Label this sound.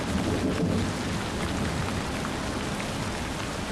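rain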